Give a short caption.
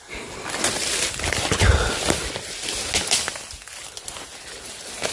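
Footsteps crunching on dry leaf litter and brushing through forest undergrowth: scattered crackles and rustles.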